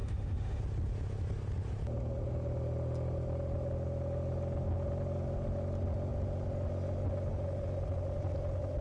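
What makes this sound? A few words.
vehicle engine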